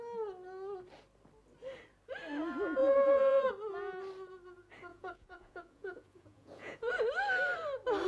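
Wailing and sobbing in grief: long drawn-out cries, about a second each, broken by short gasping sobs.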